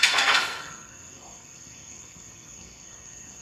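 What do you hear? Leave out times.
Loaded barbell coming down onto a power rack's steel safety pins during pin press reps.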